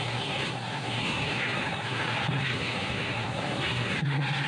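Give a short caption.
Compressed air blowing through a truck's air filter to clear out the dust.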